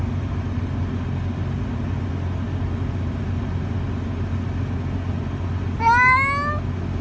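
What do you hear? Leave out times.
Adult domestic cat shut in a travel carrier howling: four drawn-out meows, each rising in pitch, the first two far apart and the last two close together. The cries of a cat unhappy at being caged.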